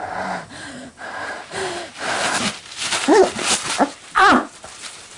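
A person's breathy wheezing, then a few strained whining cries, the loudest a short cry about four seconds in.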